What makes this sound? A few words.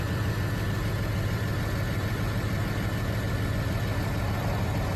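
bus engine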